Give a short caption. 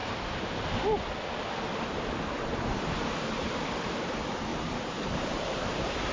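A small waterfall cascading over rocks, a steady rush of water close to the microphone.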